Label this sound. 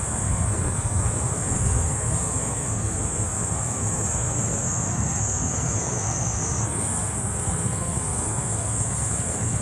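insects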